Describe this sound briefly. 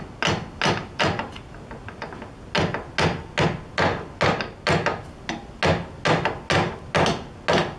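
Metal-on-metal tapping: a steel part of a lathe dog being knocked into position against the chuck with a small steel block, lining the pieces up for welding. Some two dozen sharp, ringing taps, a few faint ones early on.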